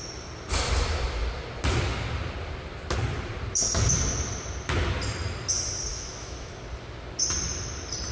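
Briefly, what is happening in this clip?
A basketball bouncing on a hardwood gym floor: sharp, echoing thuds at irregular intervals as it is dribbled, shot and rebounded.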